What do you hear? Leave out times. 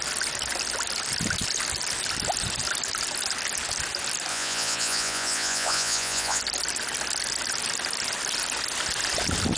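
Spring water trickling and splashing steadily as a thin stream falls from a mossy rock into a koi pond. A few brief low rumbles come through.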